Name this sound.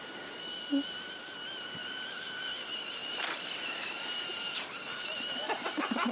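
RC car motor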